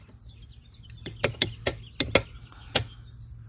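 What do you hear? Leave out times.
Sharp metallic clicks and taps of pliers working the pin at the axle end of a garden cart's wheel hub.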